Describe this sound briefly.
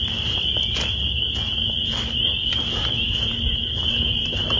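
A chorus of frogs calling in early spring.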